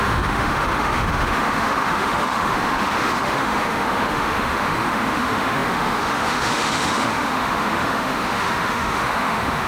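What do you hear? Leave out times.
Steady wash of wind and sea water.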